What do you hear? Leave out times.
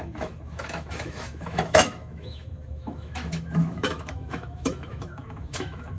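Irregular knocks, clicks and scrapes of things being handled and set down on a tabletop, including a plastic bowl, with several louder knocks scattered through.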